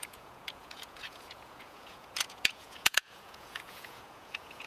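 Gerber Freescape folding camp saw being unfolded by hand: a scattered run of sharp clicks and clacks as the blade and frame parts are swung out and snapped together, the loudest two close together about three seconds in.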